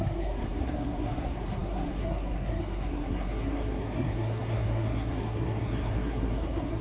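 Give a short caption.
Scania OmniCity bus heard from inside the passenger saloon while driving: the diesel engine and drivetrain run with a heavy low rumble.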